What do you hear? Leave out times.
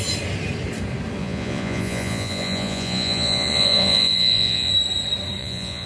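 Double-stack intermodal freight train's well cars rolling past, a steady rumble of steel wheels on rail with high-pitched wheel squeal.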